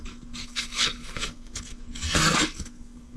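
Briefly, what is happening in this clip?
Thin quilted maple drop tops being flexed and shuffled by hand, the sheets rubbing and clacking against each other in a run of short scrapes.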